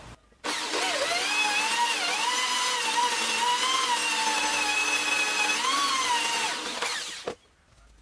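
Bench drill press running, its twist bit boring into a steel bar held in a vise: a steady whine whose pitch wavers and dips a couple of times, over a hiss of cutting. The drill stops about seven seconds in.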